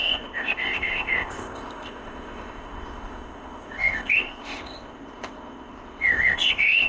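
Blackbird singing: three separate warbled phrases of clear whistled notes, the last ending in a high, thin twitter that climbs sharply.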